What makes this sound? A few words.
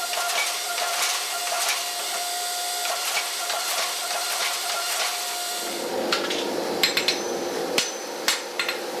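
hammer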